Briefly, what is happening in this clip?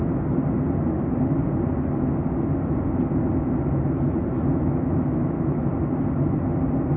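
Steady cabin noise inside a Boeing 737 MAX 8 airliner during descent: an even rush of airflow with a low hum from its CFM LEAP-1B turbofan engines, unchanging throughout.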